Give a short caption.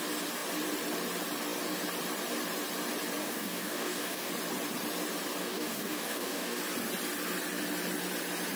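A steady mechanical hum with a hiss over it, level and unchanging, with a few even low tones in it.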